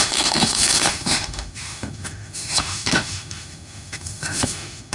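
Foil booster-pack wrapper crinkling for about the first second, then Pokémon trading cards being slid and shuffled in the hands with scattered soft clicks.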